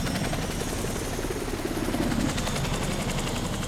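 V-22 Osprey tiltrotor aircraft lifting off, its rotors beating in a fast, steady chop under the engines' drone. The sound swells about two seconds in as it climbs away.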